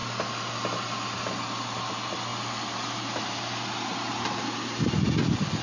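Steady low machinery hum, with one loud low rumble lasting under a second about four and a half seconds in.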